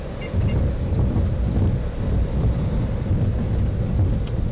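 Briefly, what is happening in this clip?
Cabin noise of a Robin DR 400 light aircraft on a slip landing: a steady, loud rush of airflow and engine.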